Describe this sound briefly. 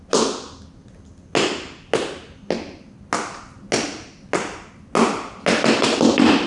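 Tap shoes striking a hard floor in unaccompanied tap dancing, each tap ringing briefly.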